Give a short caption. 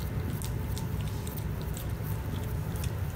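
Bengal kitten chewing wet cat food from a plate: soft, irregular small clicks of eating.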